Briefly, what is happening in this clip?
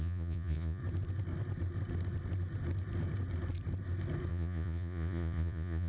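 Steady low wind roar and road rumble on a bicycle handlebar-mounted action camera as the road bike rolls along at speed.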